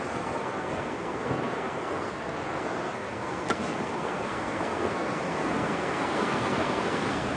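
Ocean surf washing against jetty rocks, a steady rush. A single sharp click about three and a half seconds in.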